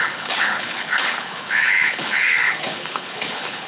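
Crow cawing: a few harsh calls, the two loudest back to back near the middle, with a few sharp knocks in between.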